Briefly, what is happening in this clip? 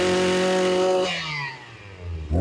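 Maruyama KC20NX brush cutter engine revved by hand on the throttle.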